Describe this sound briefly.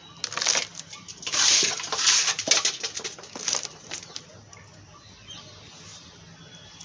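Hands scooping gritty potting soil out of a plastic tub and dropping it into a metal basin.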